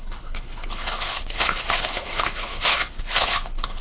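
Handling noise: irregular rustling and small clicks as clear plastic packaging boxes and a paper insert are handled.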